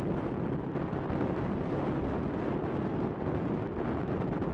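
Steady wind rush buffeting a helmet-mounted microphone on a moving motorcycle, over a low rumble of engine and road.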